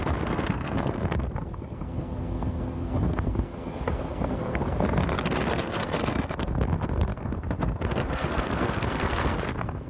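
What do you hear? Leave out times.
Small open boat's motor running steadily under way, with wind buffeting the microphone in gusts.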